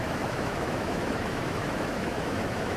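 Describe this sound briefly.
Steady, unbroken rush of running water.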